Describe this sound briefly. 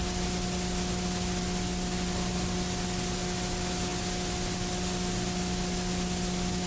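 Steady hiss with a low, even hum underneath: the recording's background noise, with no other sound standing out.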